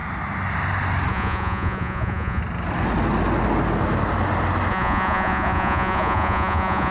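Buses and a lorry passing on a highway: diesel engines running with tyre noise on the asphalt, growing louder about three seconds in as heavier vehicles pass close.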